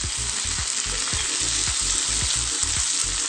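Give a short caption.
Paneer, onion, tomato and capsicum sizzling in a hot kadhai while a spatula stirs and turns them, with a few clicks of the spatula against the pan.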